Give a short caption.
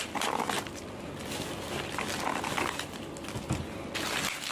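Black bubble-wrap parcel packaging rustling and crinkling with many small irregular clicks as it is cut with scissors and pulled apart by hand.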